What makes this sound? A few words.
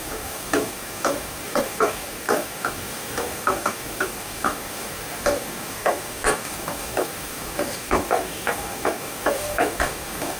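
pen on whiteboard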